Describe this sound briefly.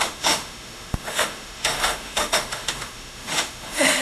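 Doorknob rattling and a closed interior door knocking as a toddler grabs, pushes and slaps at it.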